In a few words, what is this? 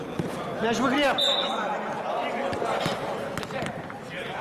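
football kick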